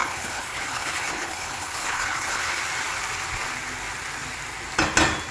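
Chicken and green chillies sizzling steadily in oil in a kadai, with a couple of sharp knocks near the end.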